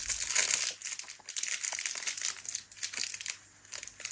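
A small hand tool scratching and scraping at a dinosaur dig block, with gritty crumbling and small irregular ticks; the block has been wetted in places to soften it. The scraping eases off briefly near the end.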